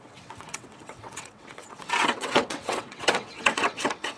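Plastic electric cooling-fan assembly being worked up out of an engine bay, scraping and knocking against the parts around it. Faint clicks at first, then from about halfway a run of irregular scrapes and knocks.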